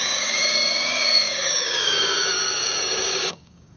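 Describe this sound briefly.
Power drill boring through wooden boards with a long wood bit: a steady motor whine whose pitch sags as the bit bites.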